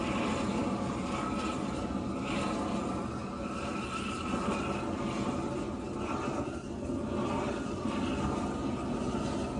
Soundscapes > Nature
Veva flame weeding 05/01/2023
rural-life, farm, flame-weeding